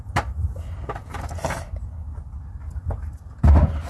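Small clicks and handling knocks inside a car, over a low steady rumble, with one loud thump a little before the end.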